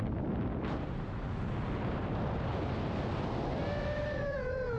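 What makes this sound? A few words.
wind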